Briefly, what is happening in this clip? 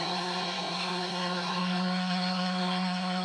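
CNC 3018 Pro spindle motor running unloaded, with no cutter fitted, on a test run.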